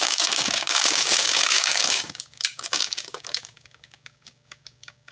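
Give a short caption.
Plastic cookie packaging crinkling in several bursts of rustling as it is handled and turned over, with scattered small crackles between.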